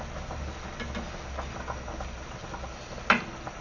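A stainless steel ladle skimming foam off boiling fish soup, with a few light ticks and one sharp clink of metal on the cookware about three seconds in.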